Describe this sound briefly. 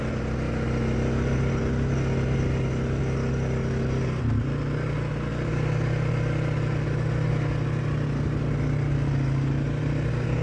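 ATV (four-wheeler) engine running steadily while riding, its pitch dropping and climbing back a few times as the throttle is eased and opened.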